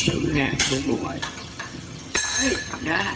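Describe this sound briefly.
Hammer blows on a steel drift against a steel gear on its shaft, driving the gear off a Kubota DC105x combine harvester part. There are three sharp metal strikes that ring on afterwards.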